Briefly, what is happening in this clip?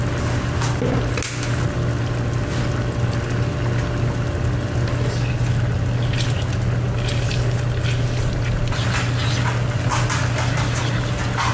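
Cooking at the stove: a wooden spoon stirring and scraping a sauce in a frying pan.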